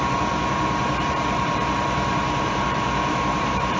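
Steady hum of running shop machinery, with a constant high whine over a low rumble.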